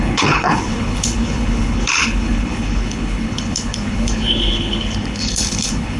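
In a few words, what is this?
roller assembly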